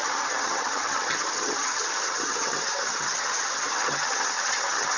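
Small spring waterfall pouring steadily down a rock face and splashing onto the rock below.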